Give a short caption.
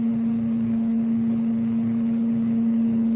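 Trailer-mounted leaf vacuum loader running steadily at work, a constant engine-and-fan drone with a strong hum.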